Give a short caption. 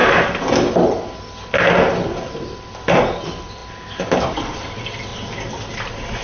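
A series of sharp knocks as slices of hard, stale bread are handled and set down.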